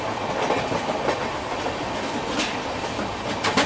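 Passenger trains running at speed on parallel tracks: a steady rumble of wheels on rail, broken by a few sharp clacks as wheels pass over rail joints.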